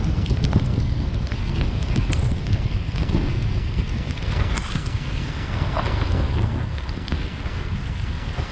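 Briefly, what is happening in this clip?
Wind buffeting the microphone of a camera moving fast through heavy rain, a dense steady rumble mixed with the hiss of rain and wet road.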